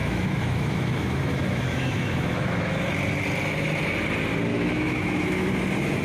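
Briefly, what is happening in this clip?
Steady street traffic noise: motorcycle and car engines running and passing, with people's voices in the background.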